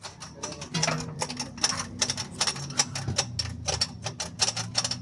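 Rapid, irregular clicking, several sharp ticks a second, with a faint low hum coming in after about a second and a half.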